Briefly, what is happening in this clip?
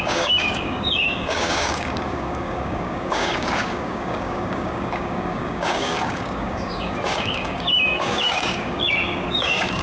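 Small electric motors of a remote-controlled model boat switched on and off in short bursts, the propellers churning the water of a small pool. Brief clusters of high whining tones sound now and then among the bursts.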